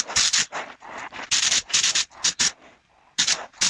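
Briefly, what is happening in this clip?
Compressed-air gravity-feed spray gun hissing in repeated bursts as the trigger is pulled and released, laying high-build primer.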